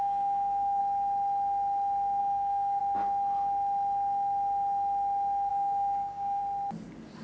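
Television test-card tone: a steady single-pitch sine tone playing with the colour-bar test pattern, the sign that the channel has closed down for the night. It cuts off abruptly about six and a half seconds in.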